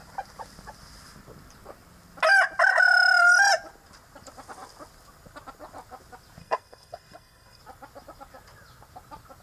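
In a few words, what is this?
rooster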